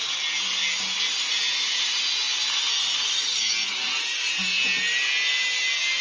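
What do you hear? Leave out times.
Handheld angle grinder grinding into steel: a steady, high, hissing grind of the disc on metal.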